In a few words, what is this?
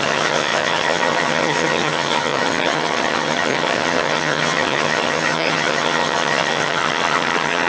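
truck engine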